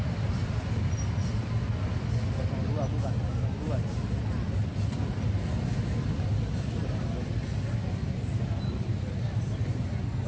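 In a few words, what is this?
traffic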